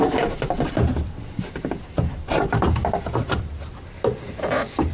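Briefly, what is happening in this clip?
Plastic engine air box and new air filter being handled and the lid refitted.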